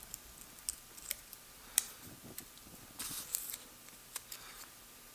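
Small scissors snipping a piece of foil candy wrapper, trimming it to shape: about half a dozen faint, irregular snips, the loudest about one and a half seconds in, with a quick cluster of snips past the middle.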